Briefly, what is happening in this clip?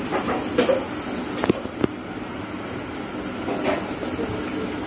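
Footsteps and a few sharp knocks over a steady high hiss as someone walks down concrete stairs.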